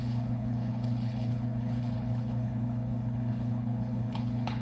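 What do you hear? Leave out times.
A steady low electrical hum.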